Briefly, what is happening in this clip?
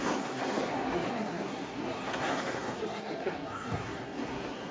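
Radio-controlled 1/10-scale short course trucks racing, their motors running with a pitch that rises and falls as they speed up and slow down.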